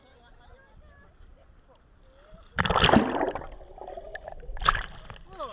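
Sea water splashing as a swimmer ducks his head under and comes back up: two loud splashes, the first about two and a half seconds in and a shorter one about two seconds later.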